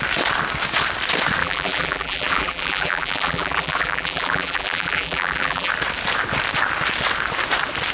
Sanssouci Park, An der Orangerie, Potsdam, Germany - Walk